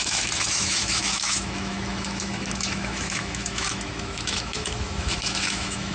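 Trading-card pack wrapper crinkling and tearing as it is ripped open by hand, in scratchy rustling bursts that are densest in the first second and a half and then come in scattered rustles as the cards are taken out.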